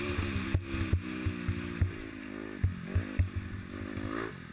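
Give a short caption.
2012 Honda CRF250's four-stroke single-cylinder engine revving up and easing off again and again as the dirt bike is ridden hard around a motocross track, with frequent sharp knocks and clatter over the bumps.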